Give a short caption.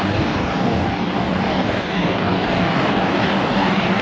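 Steady running noise of a moving vehicle, with a constant low hum under an even rushing noise.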